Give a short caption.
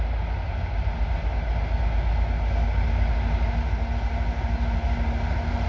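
2TE10MK twin-section diesel locomotive approaching with a freight train, its low engine rumble growing louder.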